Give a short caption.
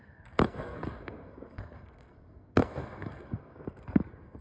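Aerial fireworks going off: a long run of sharp bangs in quick, irregular succession, each trailing off in a short rolling echo.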